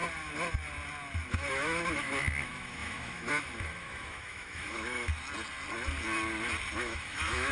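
Motocross dirt bike engine heard from on board, revving up and dropping back over and over as the throttle is worked. Short low knocks come through as the bike hits ruts and braking bumps, over steady wind noise.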